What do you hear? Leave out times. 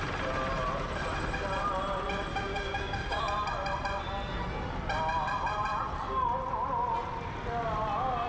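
Busy street ambience: several people talking nearby over a steady low rumble of traffic.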